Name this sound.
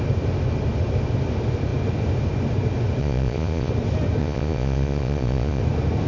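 bus engine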